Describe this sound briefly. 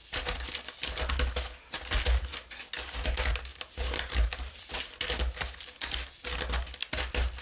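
Hand nut chopper cutting pecans on a plastic cutting board.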